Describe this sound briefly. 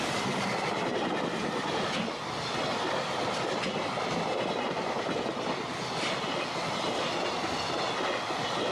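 A JR Freight EF210 electric locomotive and a long train of container wagons passing close by at speed.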